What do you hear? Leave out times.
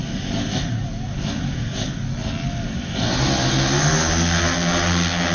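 Yamaha Mio drag-racing scooters at full throttle.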